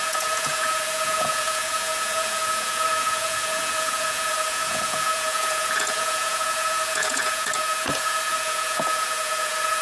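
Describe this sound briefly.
Scattered light clicks and taps of hand tools (scissors, calipers, a craft knife) and thermal pads being handled on a wooden bench, over a steady high whine.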